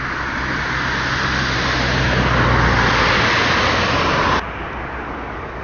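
Fire engine driving through a road tunnel without a siren, its engine and tyre noise growing steadily louder as it approaches, then cutting off suddenly about four and a half seconds in, leaving a quieter steady hum of traffic.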